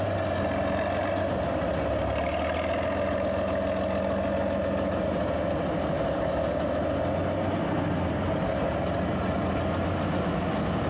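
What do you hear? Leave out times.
A heavy 8x8 trial truck's diesel engine runs loud and steady as the truck crawls over loose dirt.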